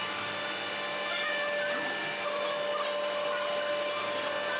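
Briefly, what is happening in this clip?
Several robot vacuums running at once on a hardwood floor: a steady motor hum with a high, even whine over it and scattered small clicks.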